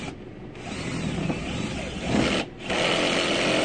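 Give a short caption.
Cordless drill-driver driving screws into a plastic door trim panel in short runs.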